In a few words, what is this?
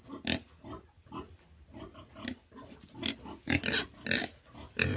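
wild boar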